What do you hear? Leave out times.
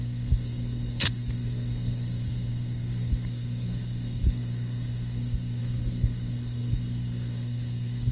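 Steady low electrical hum.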